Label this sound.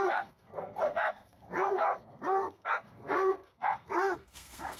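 dog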